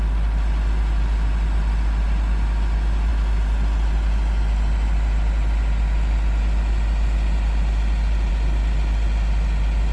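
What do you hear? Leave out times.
Tugboat's diesel engine running steadily, an even deep drone heard on board.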